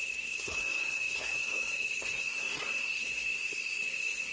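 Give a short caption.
Insects buzzing in a steady, constant high pitch.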